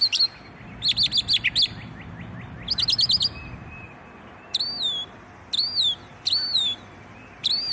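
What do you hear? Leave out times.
Northern mockingbird singing close by: a long run of varied phrases, each repeated several times in quick succession before switching to a new one. The phrases include falling whistles, rising notes, rapid buzzy trills and upswept chirps.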